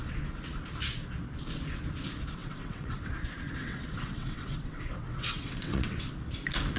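Marker scratching on paper as small boxes are coloured in, faint and steady, with a couple of sharper ticks near the end.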